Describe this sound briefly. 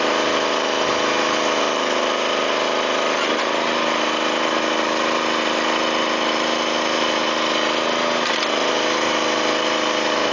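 Small engine powering a truck-mounted hydraulic well rig, running steadily at constant speed, with a few faint clicks over it.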